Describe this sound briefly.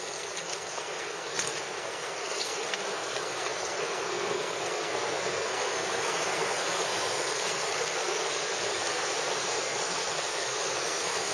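River water rushing through rapids around an open canoe.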